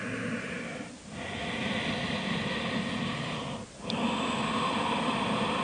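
A woman's slow, deep breathing, each breath a couple of seconds long, with short pauses about a second and four seconds in.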